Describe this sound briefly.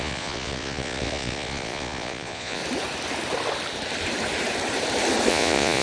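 Small sea waves washing and breaking in shallow water, a rushing sound that swells and fades, with wind on the microphone and a few brief knocks.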